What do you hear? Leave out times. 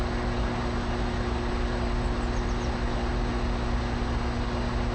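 Vaillant aroTherm Plus 7 kW air-source heat pump outdoor unit running close up: a steady machine hum from its compressor and fan, with two constant low tones over a low rumble of air.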